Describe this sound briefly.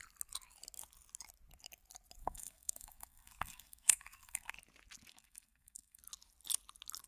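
Gummy jelly candy being chewed right at the microphone: irregular, close mouth sounds of chewing and biting, with many small clicks and crunchy bites.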